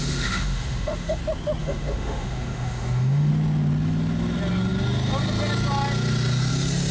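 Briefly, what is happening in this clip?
Koenigsegg Regera's twin-turbo V8 heard from the open cockpit under hard acceleration.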